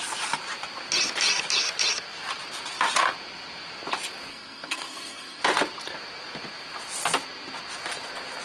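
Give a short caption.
Cardboard and plastic product boxes being handled and slid across a wooden desk: an irregular run of scrapes, taps and knocks.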